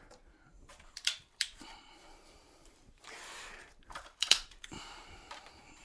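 Scattered sharp clicks and knocks, with a short scraping rustle about two and a half seconds in, from hands handling the plastic spacer blocks and batteries in a mobility scooter's battery compartment.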